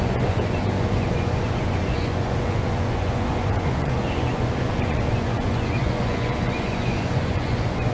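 Outdoor background: a steady low rumble with faint bird chirps now and then.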